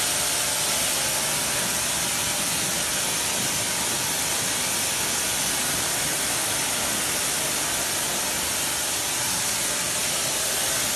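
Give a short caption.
Pressure washer running steadily: the pump motor hums under the constant hiss of the high-pressure water jet striking a scooter and the wet floor.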